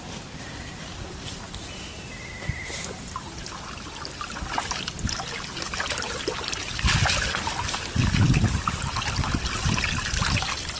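Water splashing and dripping as a cast net is hauled by hand out of a shallow pond, with fish thrashing in the mesh. Quiet at first, it grows busier about halfway through, with a run of sharp splashes and water streaming off the net.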